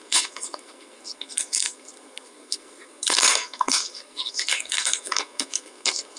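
Plastic wrapping crinkling and rustling by hand in short irregular bursts as a small camera is pulled out of it, loudest about three seconds in.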